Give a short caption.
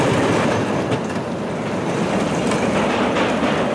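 Steel roller coaster train running on its track: a steady, loud rumble and clatter of wheels on rail.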